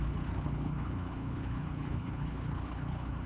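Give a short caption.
Cub Cadet 3X 30 HD three-stage snow blower's engine running steadily under load while it clears snow and blows it out of the chute.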